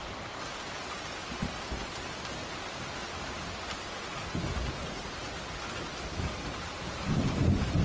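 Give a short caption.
Steady rain.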